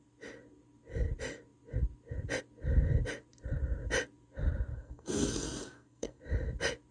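A person's repeated short gasping breaths as a sneeze builds, with one stifled sneeze about four and a half seconds in, a longer hiss of air held back behind closed lips.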